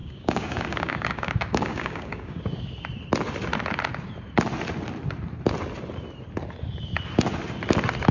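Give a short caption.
Fireworks going off in quick succession: sharp bangs and crackling, with a few louder bangs among them.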